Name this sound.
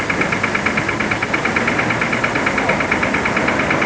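tram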